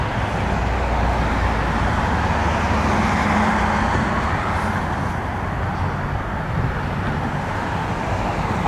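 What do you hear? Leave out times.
Amtrak push-pull passenger train approaching on curved track, with a Metroliner cab car leading and an ACS-64 electric locomotive pushing: a steady rumble of wheels on rail with a low hum.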